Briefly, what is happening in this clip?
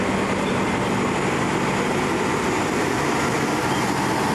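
A Caterpillar D10N crawler dozer push-loading a CAT 631E wheel tractor-scraper: both heavy diesel engines run hard under load.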